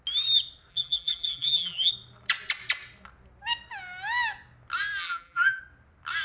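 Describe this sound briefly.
Rose-ringed (Indian ringneck) parakeet vocalising: a couple of short chirps.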